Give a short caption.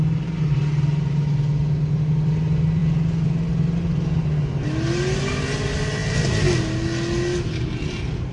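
Cars' engines heard from inside a moving car's cabin: a steady low drone with engine notes rising and falling as the cars ahead rev up and ease off.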